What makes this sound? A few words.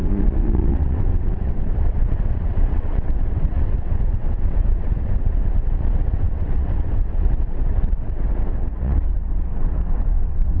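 car exhaust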